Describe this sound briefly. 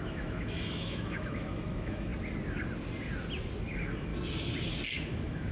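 Outdoor ambience of small birds chirping, many short falling chirps, over a steady low rumble.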